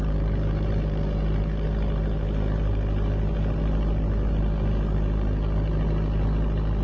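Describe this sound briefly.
A boat's engine running steadily under way, a constant low drone with a steady hum, over the rush of water along the hull.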